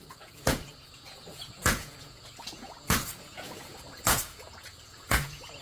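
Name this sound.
hoe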